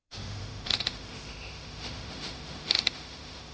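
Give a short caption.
A cloth rag rubbing over a brush cutter's metal engine and clutch housing as it is wiped clean by hand: faint rubbing with scattered small scrapes and clicks, coming in short clusters.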